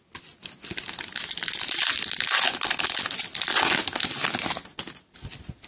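Shiny foil wrapper of a hockey trading-card pack being torn open and crinkled by hand, a dense crackle from about half a second in to about four and a half seconds in. Light clicks of card handling before and after.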